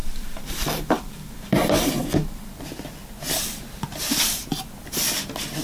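A cardboard box set handled on a wooden tabletop: a low thump just after the start, a few sharp knocks about one and a half seconds in, then cardboard sliding and rubbing against the wood as the box is pushed into place.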